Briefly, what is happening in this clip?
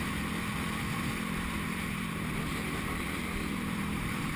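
Pit bike engine running steadily as the bike rides along a dirt track.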